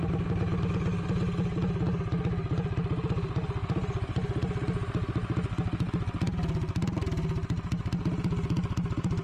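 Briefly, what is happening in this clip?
Mini bike engine running steadily.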